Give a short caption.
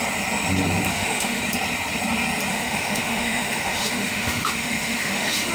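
Metal ladle stirring a pot of simmering vegetable soup, with scattered clinks of the ladle against the metal pot over a steady hiss.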